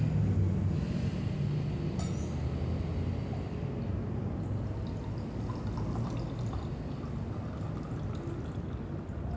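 Beer pouring from a swing-top glass bottle into a drinking glass, with a steady trickle of liquid filling the glass. There is a sharp glassy clink about two seconds in.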